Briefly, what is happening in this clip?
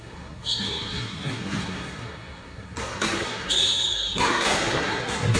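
A squash rally.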